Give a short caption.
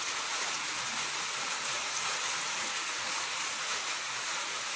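Rain falling: a steady, even hiss with a few faint drop ticks scattered through it.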